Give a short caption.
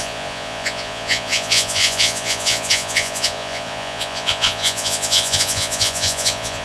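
Irregular small clicks, light taps and scrapes of a laptop's copper heatsink and fan assembly being fitted onto the motherboard and screwed down with a small screwdriver.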